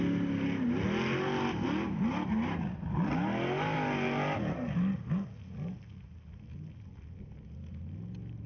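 Engine of a custom-built 700-horsepower Formula Offroad buggy revving hard in repeated rising and falling bursts as it claws up a steep dirt slope, then dropping to a quieter, steadier running note about five seconds in.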